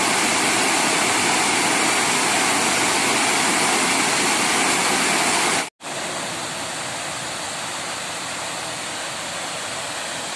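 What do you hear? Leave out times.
Steady rush of water from a small weir waterfall pouring into a pool.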